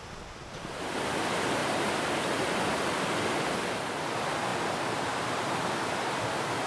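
Rushing water of a mountain stream: a steady rush that gets much louder about half a second in, then holds.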